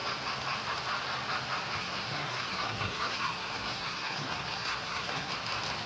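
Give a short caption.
Several electric model trains running round the layout at once: a steady whirr with rapid light clicking of wheels on the track.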